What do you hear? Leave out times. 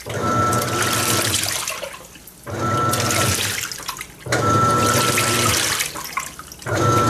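Panasonic NA-F180P7T top-load washing machine in its wash stage.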